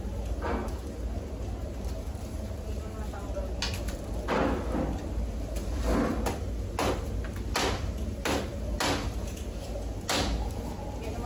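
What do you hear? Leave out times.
A rattan chair frame being dismantled by hand: faint working noises.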